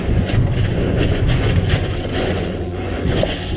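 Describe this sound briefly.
Rustling and handling noise on a body-worn action camera as the wearer moves over dry leaves.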